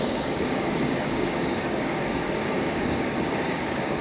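Handheld butane kitchen torch burning with a steady hiss, its blue flame played over a silver clay pendant to fire it into fine silver.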